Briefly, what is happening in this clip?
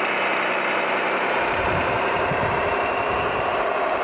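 Radio-controlled model heavy truck running: a steady diesel-engine sound from its sound module, with the thin high whine of its electric drive motor.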